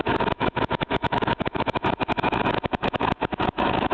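1.6-litre Volkswagen turbodiesel four-cylinder running steadily on an engine stand, with a fast, even diesel clatter.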